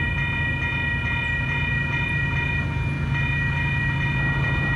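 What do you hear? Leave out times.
Railroad grade-crossing bell ringing in quick repeated strokes over the low drone of an approaching diesel freight locomotive.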